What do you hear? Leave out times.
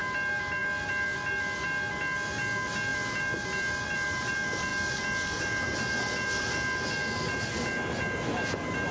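A train running past on the rails.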